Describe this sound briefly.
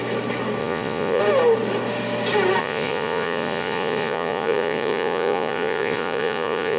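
CB radio speaker carrying unclear voices of other operators on the channel over a steady low hum.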